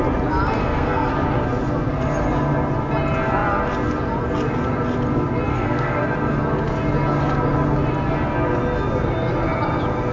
Humboldt Forum / Stadtschloss, Berlin, Deutschland - inner yard ambience /w church bells of Berliner Dom
soundscape within the inner yard of the new Berliner Stadtschloss, city castle. Churchbells of the cathedral opposite, sounds of the restaurant, among others, various reflections
(Sony PCM D50, Primo EM272)